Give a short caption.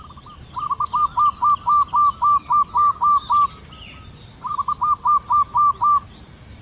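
Zebra dove cooing.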